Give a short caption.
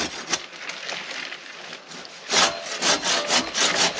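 Hand crosscut saw cutting through a tree trunk, the blade rasping through the wood in rhythmic back-and-forth strokes.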